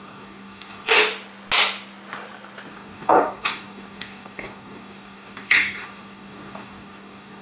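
Kitchen handling sounds as ground spices are measured into a glass bowl: a few sharp clicks and taps, the two loudest close together about a second in, then three more and some lighter ticks, over a steady low hum.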